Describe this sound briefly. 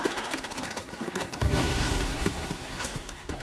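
Battle sound of WWII rifle and machine-gun fire. It opens with a steady high ringing tone over muffled, dulled sound, like deafened ears.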